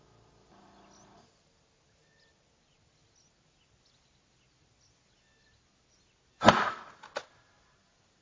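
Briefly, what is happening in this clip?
Compressed-air cannon firing a water-filled beer can.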